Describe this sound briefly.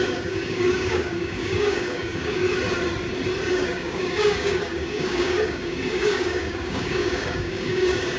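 Coal hopper wagons of a long freight train rolling past: a steady rumble of steel wheels on rail, with a constant whine running through it and a rhythmic clacking that keeps repeating.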